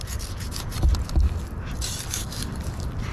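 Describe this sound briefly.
Knife scraping and cutting through a salmon's flesh and along its bones during filleting, in rapid rasping strokes.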